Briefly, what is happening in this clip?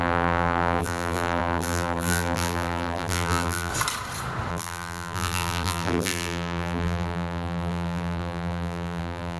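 Practice rapiers and daggers clashing in two flurries of sharp clicks and clinks, with a quiet gap between them while the fencers stand apart.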